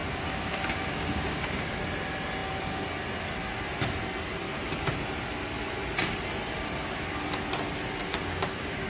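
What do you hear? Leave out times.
Steady hum and air rush of a running Liebert computer-room air conditioning unit, with a few sharp clicks and knocks as the cabinet's panels and latches are handled.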